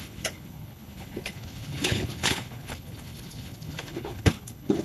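Scattered knocks and clinks of kitchen utensils and containers being handled during food preparation, with the loudest sharp knock about four and a half seconds in.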